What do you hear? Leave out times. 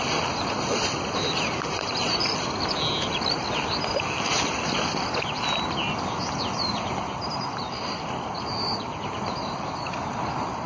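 German Shepherd tearing and chewing grass at close range, with scattered crisp clicks and crunches from its mouth and the stalks.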